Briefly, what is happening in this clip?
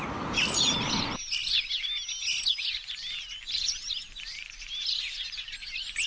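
A male common blackbird singing loud whistled phrases over steady background noise.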